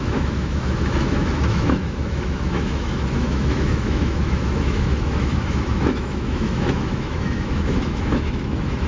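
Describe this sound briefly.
Freight train of covered hopper wagons rolling past close by: a steady low rumble of steel wheels running on the rails.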